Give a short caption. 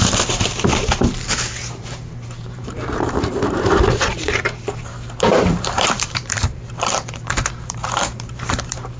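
Plastic shrink wrap crinkling and tearing as a sealed trading-card box is unwrapped.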